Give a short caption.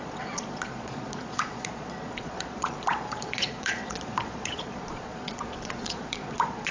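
Silicone spatula stirring liquid in a glass bowl: faint scattered clicks and wet scrapes, with a few sharper knocks against the glass that leave a brief ringing tone.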